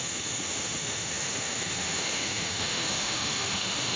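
Kitchen mixer grinder running at speed, its blade whirling soaked rice and sabudana into idli batter in a steel jar: a loud, steady whirr.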